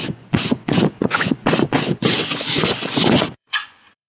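Charcoal stick scraping across paper in a quick run of short, rough strokes ending in one longer stroke, stopping about three and a half seconds in. Two faint hisses follow near the end.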